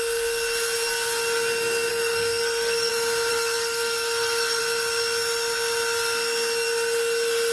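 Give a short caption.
A vacuum cleaner motor, reused as a homemade blower, running with a steady high whine as it blows sawdust.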